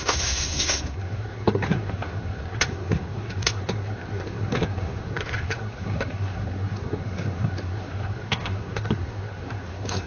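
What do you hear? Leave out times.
Light clicks, taps and clinks of plastic bottles and mesh loofahs being handled and set into black wire shower baskets on a tiled wall.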